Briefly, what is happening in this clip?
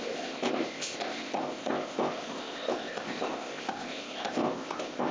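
Large butcher's knife striking a wooden log chopping block again and again while cutting goat meat: repeated sharp knocks at an uneven pace.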